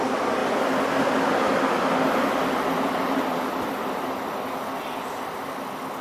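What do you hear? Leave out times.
TGV high-speed train running past: rolling noise with a steady low hum.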